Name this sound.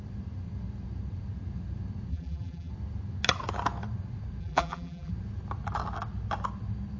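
cup lid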